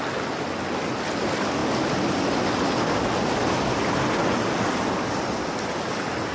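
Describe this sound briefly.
Ocean surf washing onto a rocky shore, rising and falling in slow swells, with wind gusting on the microphone.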